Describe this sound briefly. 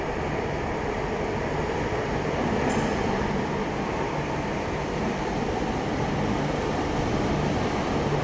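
Renfe series 465 (Civia) electric commuter train pulling into an underground station platform and slowing, a steady rumble of wheels on rail.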